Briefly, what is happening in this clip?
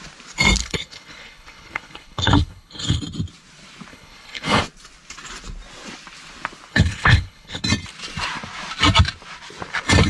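Firebricks being set and shifted by hand: sharp knocks and clinks of brick on brick, with stretches of gritty scraping and clatter as bricks and a metal plate are moved.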